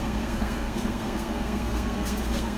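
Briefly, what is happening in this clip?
Steady low electrical hum with a constant pitched tone, the drone of running equipment in the room.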